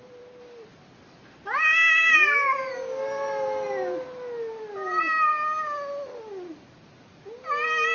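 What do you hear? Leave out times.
Two cats caterwauling at each other: about seven long, drawn-out yowls with pitch that rises and falls. A low wailing voice and a higher one often overlap.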